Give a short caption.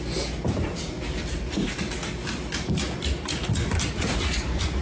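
A dog's claws clicking on a hardwood floor as it walks about, with soft padding footfalls.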